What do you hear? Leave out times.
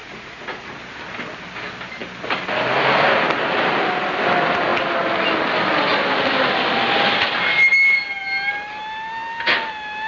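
A siren wailing.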